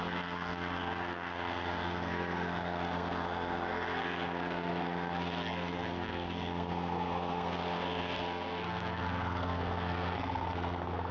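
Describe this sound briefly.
Robinson R22 Beta II helicopter hovering low.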